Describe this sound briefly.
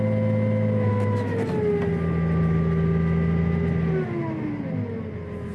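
Diesel engines of sugarcane harvesting machinery running under load.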